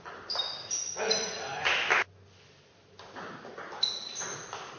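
Table tennis ball struck by rubber bats and bouncing on the table in a rally, sharp clicks with a short high ring echoing in the hall, over and over. A loud voice shouts about one and a half seconds in, as the point ends, and a new rally's ball hits start about four seconds in.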